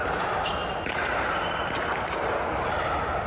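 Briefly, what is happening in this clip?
Pickleball paddles popping against a hard plastic ball, with the ball bouncing on the court, in sharp clicks at irregular intervals from this and neighbouring courts, over a steady background hum.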